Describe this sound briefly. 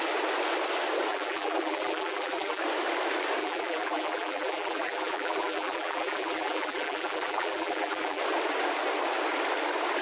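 Shallow rocky mountain stream rushing steadily over stones.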